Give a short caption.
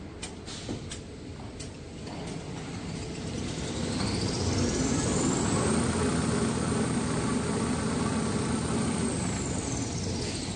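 Small kitchen-towel rewinding line running, with a steady low machine hum and repeated sharp clicks.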